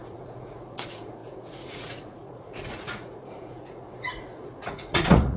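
Soft rustling of deco mesh and feather boas being handled, in a few short scrapes, with a louder handling bump a little after four and a half seconds in, over a low steady hum from a room fan.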